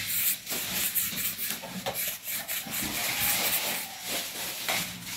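Pastry brush stroking egg-white glaze over pastry dough in a metal tray: faint, soft rubbing with a few light taps, over a low steady hum.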